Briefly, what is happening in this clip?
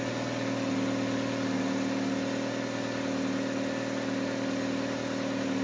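Honda Civic 1.8-litre four-cylinder engine starting up, flaring briefly.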